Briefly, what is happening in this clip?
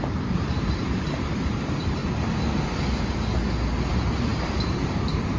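Steady Manhattan street traffic noise: a dense rumble of passing vehicles.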